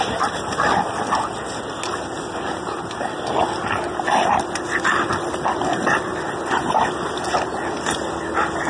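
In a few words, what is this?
dog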